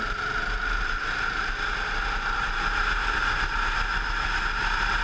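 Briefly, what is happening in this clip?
Go-kart engine running at racing speed, heard from the driver's seat, its note shifting up and down as the kart brakes for and accelerates out of corners, over a constant low rumble.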